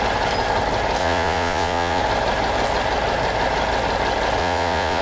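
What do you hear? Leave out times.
The T-150K tractor's YaMZ-236 V6 diesel running steadily.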